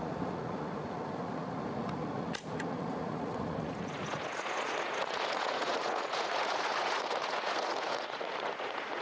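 A single sharp .22 rifle shot about two and a half seconds in, over the steady low running of a vehicle engine. From about four and a half seconds a louder hissing rush takes over and the low rumble drops away.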